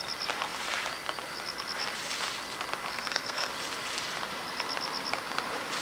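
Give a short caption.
Summer cicadas droning steadily.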